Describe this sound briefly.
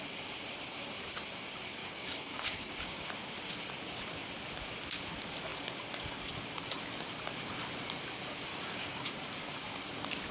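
Steady, high-pitched chorus of cicadas, an even shrill drone with a fine rapid pulse.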